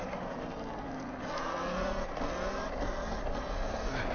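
Electric motor whine of a Talaria Sting electric dirt bike running on a GLE BAC8000 controller while riding along a road, with tyre noise and wind rumbling on the microphone. The whine grows louder about one and a half seconds in.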